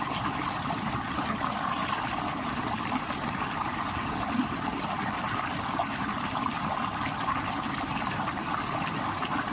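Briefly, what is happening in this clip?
Stream water rushing over rocks: a steady, unbroken rush.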